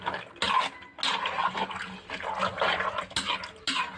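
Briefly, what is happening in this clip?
Metal spoon stirring soaked white beans, grated tomato and spices in an aluminium pot. The spoon scrapes and clinks against the pot in quick, irregular strokes, with the wet sound of the thick mixture.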